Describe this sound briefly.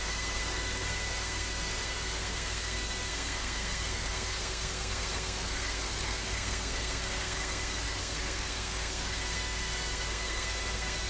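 Steady electrical hiss with a faint high whine and a low hum, unchanging throughout: the self-noise of a recording microphone or sound input with nothing else being recorded.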